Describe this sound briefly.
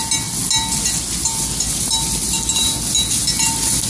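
A grazing flock of sheep: small bells on the flock clink and tinkle on and off, over many fine crisp ticks of grass being cropped.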